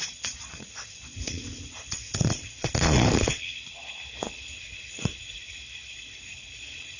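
Crickets or similar night insects chirring steadily in a high-pitched chorus. A few faint clicks sound through it, and one loud brief noise, about half a second long, comes a little past two and a half seconds in.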